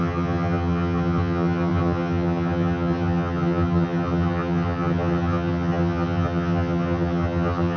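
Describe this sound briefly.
Gas furnace running with its burners lit and the draft inducer motor going: a steady mechanical hum.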